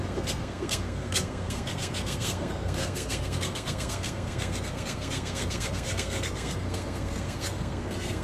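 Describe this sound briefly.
Sandpaper rubbed back and forth on a copper refrigerant tube at a refrigerator compressor, a quick, irregular scraping that scours the copper clean for brazing.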